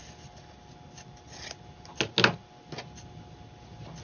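Fabric pieces and tools being handled on a cutting mat, quiet apart from a quick cluster of sharp clicks just over two seconds in and one more about a second later.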